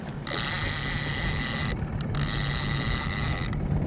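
Trolling reel being cranked to bring in a hooked fish, its gears whirring, with three short pauses in the cranking; a boat's outboard motor runs low underneath.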